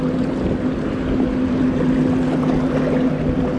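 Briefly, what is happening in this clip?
Rushing whitewater of a small river rapid around an inflatable kayak, with wind buffeting the microphone.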